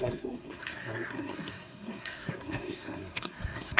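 Short bursts of low laughter and wordless voice sounds from people walking, with scattered footsteps and clicks of gear.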